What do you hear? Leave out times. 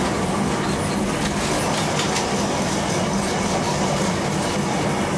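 Historic Lisbon electric tram heard from inside the car as it runs along the rails: a steady hum and rumble from the motor and wheels.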